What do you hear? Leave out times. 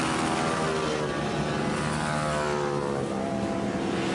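Several minibike racing engines running hard on a circuit at once, their notes overlapping and rising and falling as the bikes accelerate out of corners, shift and pass by.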